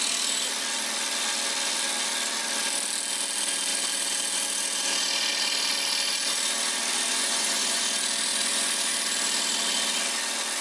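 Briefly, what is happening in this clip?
Scroll saw running steadily, its thin reciprocating blade cutting curves through a small block of wood.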